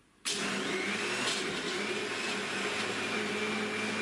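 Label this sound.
blender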